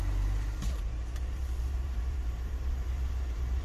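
Steady low rumble of a camper van's engine and tyres on the road, heard from inside the cab while driving.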